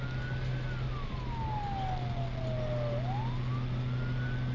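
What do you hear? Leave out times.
Fire truck siren sounding a slow wail, heard from inside the cab.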